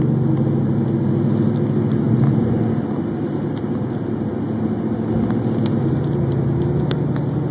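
Car's engine and road noise heard inside the cabin while driving on a wet road: a steady low drone that eases off for a few seconds midway, then returns.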